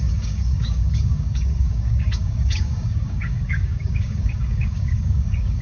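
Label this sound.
birds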